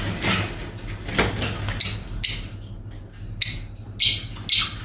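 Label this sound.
lovebird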